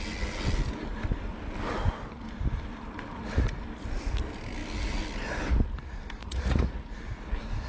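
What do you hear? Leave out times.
Cannondale Scalpel-Si mountain bike riding over a dry dirt trail: a steady rolling rumble from the tyres on loose dirt, with frequent clicks, rattles and knocks from the bike over bumps.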